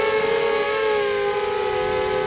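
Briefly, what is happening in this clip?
Quadcopter's electric motors and propellers whining steadily, heard close up from the aircraft's own camera, with two close pitches beating against each other. The pitch wanders slightly and dips.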